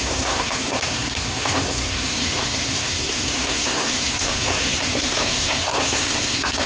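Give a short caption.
Diced carrots, onion and garlic sizzling in a hot oiled wok, a steady frying hiss, with irregular clicks and scrapes from a slotted spatula stirring them.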